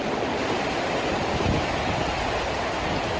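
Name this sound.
water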